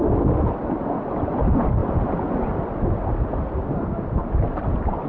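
Rushing river water on a rafting trip, with wind buffeting the microphone as a low, uneven rumble.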